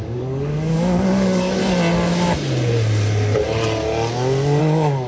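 Side-by-side UTV rally buggy's engine revving hard, its pitch climbing and then falling twice as the buggy slides through loose sand.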